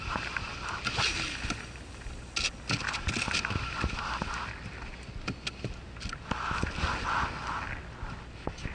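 Water lapping and splashing lightly against the side of a boat, with scattered small clicks and knocks.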